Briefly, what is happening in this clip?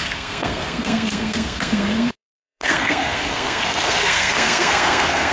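Steady shore noise of wind and small waves at the sea's edge, preceded by a few light clicks and knocks.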